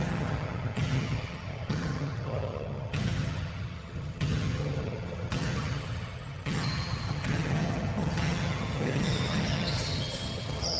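Basketballs bouncing on a sports-hall floor, about one bounce a second, each thud echoing in the large hall.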